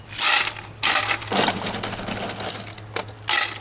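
Cooked, dried oyster shells being cracked and crunched apart by hand over a metal pot: several sharp cracks, the loudest about half a second in and another near the end.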